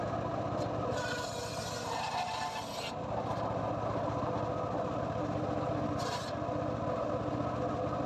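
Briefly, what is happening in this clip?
Homemade circular-saw bench running steadily while its spinning blade rips an old teak log into planks.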